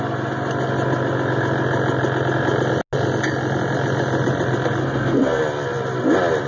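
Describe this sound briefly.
Small off-road vehicle engine running and revving.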